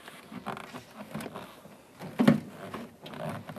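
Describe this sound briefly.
Handling noise from a car door trim panel being lifted off the door: scattered plastic clicks, knocks and rustling.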